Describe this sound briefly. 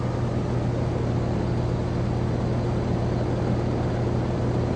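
Rheem RP1460AJ1NA outdoor central air-conditioning unit running: the steady rush of its condenser fan over a constant low hum.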